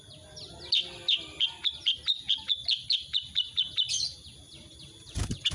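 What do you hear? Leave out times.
Black-headed bulbul singing: bursts of rapid, high chirping phrases, repeated with short pauses.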